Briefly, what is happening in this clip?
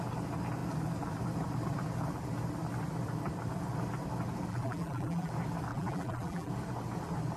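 A pot of braised pollack stew boiling on a gas stove: a steady hum with a fine crackle of bubbles over it.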